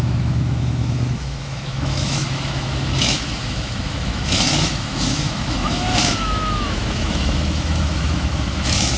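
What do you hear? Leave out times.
Hot rod engines running loud and low as the cars drive past one after another.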